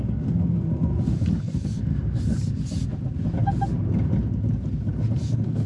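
The 2021 Infiniti QX80's 5.6-litre V8 running steadily under load in four-wheel-drive low as the SUV crawls over rough off-road ground. Short scraping sounds come every second or so over the engine.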